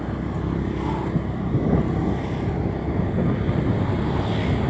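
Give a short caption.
Steady low rumble of engine and tyre noise from a vehicle driving along a road.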